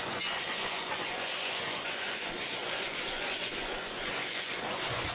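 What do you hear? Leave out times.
Oxy-fuel heating torch burning with a large open flame, a steady hiss, played over a steel dump-truck tailgate hinge to heat it for straightening.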